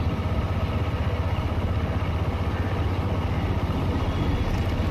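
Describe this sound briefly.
Honda SP125's single-cylinder four-stroke engine running steadily while riding, with wind rushing past.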